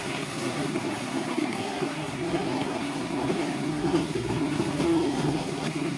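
Pakoras deep-frying in hot oil in an iron karahi, the oil sizzling steadily, over a steady low engine-like drone. A light click near the end, likely the skimmer touching the pan.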